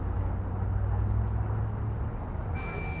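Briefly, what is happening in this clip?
KAMAZ electric bus heard from inside the passenger cabin while driving: a steady low rumble of tyres and running gear.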